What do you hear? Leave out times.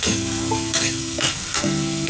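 Chopped garlic and shallot sizzling in hot oil in a stainless-steel wok, stir-fried with a metal spatula that scrapes and clinks against the pan.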